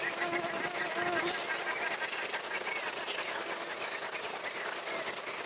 Marais poitevin, France - Swamp calm evening landscape, frog
Entre les champs et les marécages des oiseaux, une grenouille et des insectes.
Between the swamps and the fields, some birds, insect, a frog and a mosquito.
/zoom h4n intern xy mic